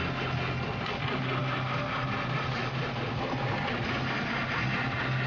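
Stepper motors of a homemade CNC pen plotter built from scrap parts, running the axes with a low hum that stops and starts as the moves change. A few sharp mechanical clicks come about a second in and near the end.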